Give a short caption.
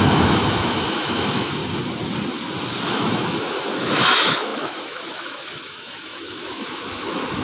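Ocean surf breaking and washing up a sandy beach among rocks, a steady rush that swells and fades as each set of waves comes in and draws back.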